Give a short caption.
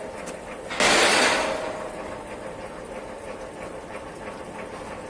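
Threaded rebar foundation bolts set down on a steel rack.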